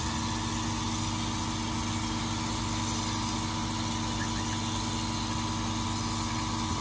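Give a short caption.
Diesel engine idling steadily on a stopped welded rail train, a constant low hum with no change in speed.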